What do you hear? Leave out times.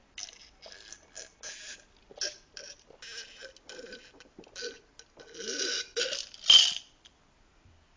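A man gulping down a glass of cola in a run of quick swallows.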